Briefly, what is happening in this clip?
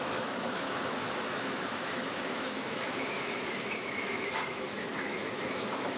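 Steady rushing noise of storm wind and heavy sea around a fishing vessel.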